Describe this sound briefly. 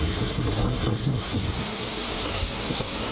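Kaaterskill Falls running high after heavy rain, the flood water pouring over rocks in a steady, loud rushing noise.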